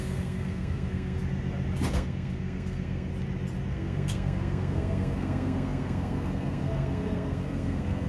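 Diesel multiple unit heard from on board while under way: a steady low engine drone, a few sharp clicks or knocks (the loudest about two seconds in), and a whine that rises and then eases off in the second half.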